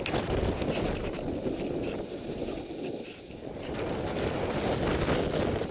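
Wind buffeting the microphone of a rider-worn camera, with the hiss and scrape of skis or board sliding fast over snow; the rush eases off briefly about halfway through, then builds again.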